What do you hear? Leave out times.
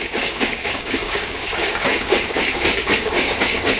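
Honey and water sloshing inside a stoppered one-gallon glass carboy shaken by hand to dissolve the honey for mead: a rapid, rhythmic swishing.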